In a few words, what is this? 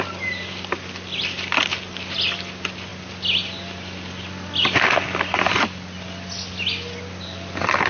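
soil handling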